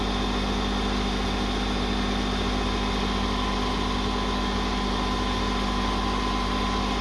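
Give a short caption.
Electric pepper-grinding mill running with a steady, even hum as it grinds dried red peppers into powder.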